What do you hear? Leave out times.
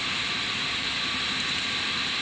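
Steady running noise of a PET sheet extrusion line: a constant mechanical whir with a steady high-pitched whine on top.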